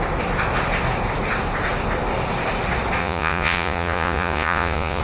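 A few faint clicks from a small circuit board and an electrolytic capacitor being handled, over a steady low hum.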